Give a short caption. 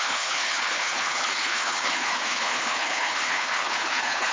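Heavy diesel trucks grinding up a steep wet hill road under a steady, loud hiss.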